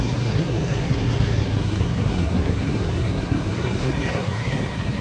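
Motorbike running with a steady low rumble of engine and wind on the microphone.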